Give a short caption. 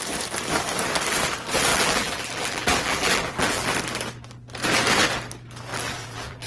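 Plastic mailer bag crinkling and rustling as it is opened and a plastic-wrapped blanket is pulled out, with a few sharp crackles along the way.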